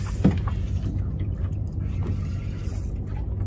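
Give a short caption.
Steady low hum of a boat's outboard motor idling, with the mechanical whirr of fishing reels being cranked against hooked fish.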